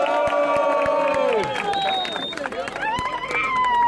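Crowd cheering with long drawn-out shouts: a sustained shout that falls off after about a second and a half, scattered handclaps, then another long shout toward the end.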